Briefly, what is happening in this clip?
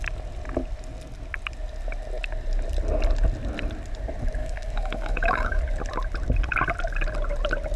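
Water heard from underwater, muffled.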